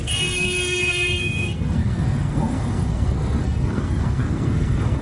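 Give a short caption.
A procession of many motorcycles riding slowly past one after another, their engines running steadily with repeated rises and falls in revs as riders blip the throttle. Short horn toots sound several times.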